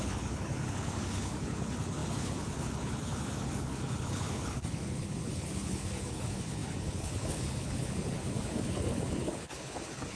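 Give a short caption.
Motorized tourist boat under way, its engine running steadily, with wind buffeting the microphone and water rushing past the hull.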